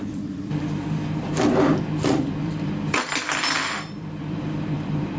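A plastic food bowl and other items being handled and set down on a kitchen counter, giving a few short knocks and clatters, the sharpest about three seconds in. A steady low hum runs underneath.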